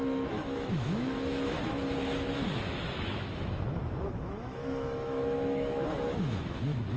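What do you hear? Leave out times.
Racing jet ski's engine revving in repeated throttle bursts.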